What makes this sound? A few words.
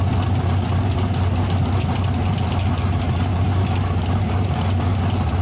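truck engine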